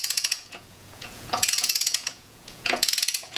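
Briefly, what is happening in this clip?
Ratchet of a torque wrench clicking in three quick runs as the handle is swung back between pulls.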